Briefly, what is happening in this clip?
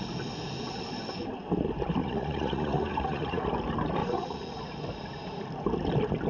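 A scuba diver breathing through a regulator.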